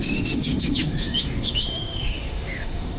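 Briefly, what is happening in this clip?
Birds chirping: many short, high tweets and quick sweeps scattered irregularly over a steady low background hiss.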